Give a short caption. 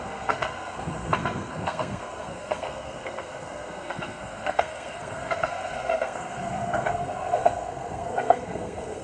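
KiHa 40 diesel railcar running past at a distance.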